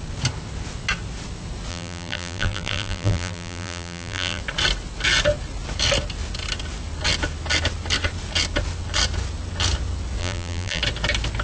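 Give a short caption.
Ratchet wrench clicking in short, irregular runs, with scattered clinks of metal hand tools.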